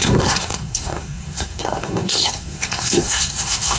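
Trading cards being sorted and shuffled by hand: soft, scattered flicks and rustles of card stock sliding against card stock, with a sharper click near the end.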